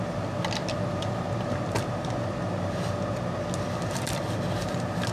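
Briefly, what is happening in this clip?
SMT Max AS-5001 budget benchtop reflow oven running through its reflow cycle: a steady hum with a faint tone in it, and a few sharp clicks scattered throughout.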